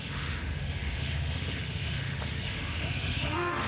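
Birds chattering and calling from the trees, with a burst of rising-and-falling calls near the end, over a steady low hum. A badminton racket strikes the shuttlecock faintly about two seconds in.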